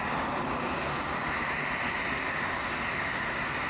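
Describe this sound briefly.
Twin jet engines of an Airbus A320-family airliner at takeoff power during the takeoff roll: a steady roar with a whine from the fans.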